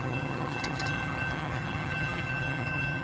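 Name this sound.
train horn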